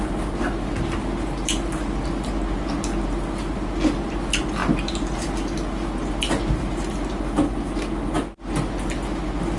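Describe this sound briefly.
Fingers tearing and picking apart a crispy roast whole chicken.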